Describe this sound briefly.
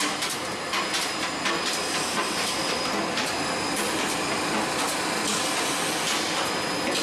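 Roll forming machine running, with coated steel sheet feeding through its forming rollers to shape a double cap ridge profile. It makes a steady mechanical clatter with many quick ticks and a thin, high, steady whine.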